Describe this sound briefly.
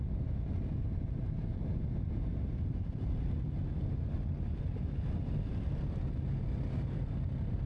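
BMW G 310 R's single-cylinder engine running under way, heavily mixed with wind rushing on the microphone.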